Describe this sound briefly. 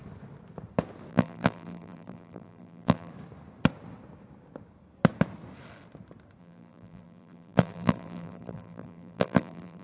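Aerial fireworks shells bursting.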